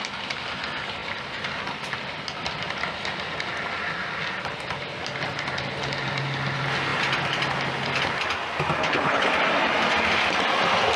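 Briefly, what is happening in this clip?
H0-scale model passenger train rolling along the track, its wheels making a rapid fine clicking over the rail joints, with a low steady hum at times.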